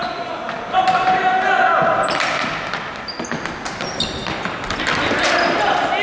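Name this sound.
ball hockey game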